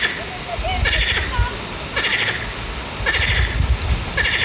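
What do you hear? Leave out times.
Frogs calling faintly.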